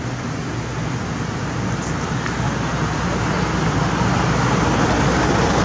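Road traffic noise, a steady rumble that grows gradually louder.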